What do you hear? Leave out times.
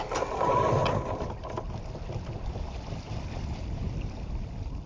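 Wind buffeting the microphone and water rushing past the hull of a sailboat under way, a steady low rumble.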